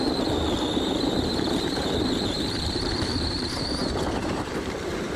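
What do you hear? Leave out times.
Redcat Volcano EPX RC truck's brushed electric motor and drivetrain whining at full throttle on a 3S battery, beyond the motor's 2S rating. The high whine climbs in pitch as the truck speeds up, breaks off.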